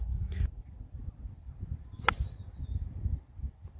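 A golf club striking the ball on a tee shot: one sharp click a little past halfway, over a steady low rumble.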